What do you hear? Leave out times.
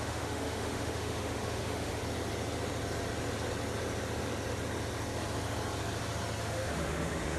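Renault Kwid automotive four-stroke engine of a Mistral ultralight running steadily in flight, heard from inside the cockpit as a constant low drone with wind noise.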